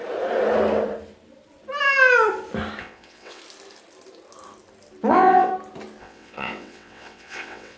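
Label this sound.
cat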